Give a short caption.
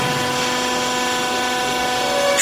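Steady electric hum of a hydraulic baler's motor running idle.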